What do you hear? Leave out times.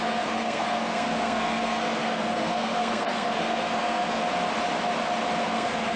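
Steady machinery hum with a constant whine over a hiss of air noise, unchanging throughout.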